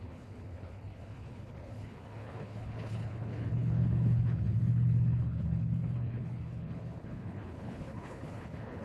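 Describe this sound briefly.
Double-stack intermodal freight train of container well cars rolling past close by, a steady low rumble from the cars on the rails.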